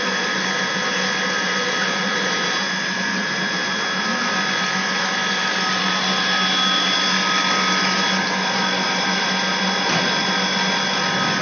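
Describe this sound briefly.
Wire-cut EDM machines running in a machine shop: a steady mechanical hum with several high, steady whine tones over a hiss.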